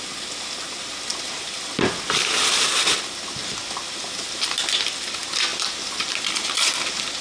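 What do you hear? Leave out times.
Paper wrappers being peeled off sticks of butter, crinkling and rustling in short crackly bursts.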